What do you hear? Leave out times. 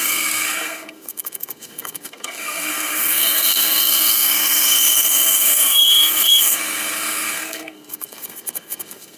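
A gouge cutting the inside of a dry spalted maple bowl spinning on a wood lathe: three long passes of shaving and scraping over the lathe's steady hum, with short pauses between.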